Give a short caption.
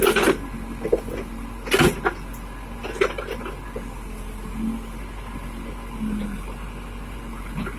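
Backhoe engine running as a faint, steady hum while its bucket forces through dense brush, with scattered sharp cracks and snaps of branches breaking.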